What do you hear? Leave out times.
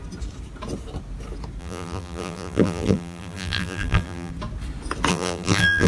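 Small screws clinking and rattling in a metal parts dish as they are picked out, with scattered clicks and taps from handling the plastic mass air flow sensor housing.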